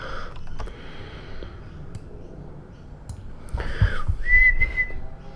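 A short, steady high whistle about three-quarters of the way through, with a few faint clicks around it.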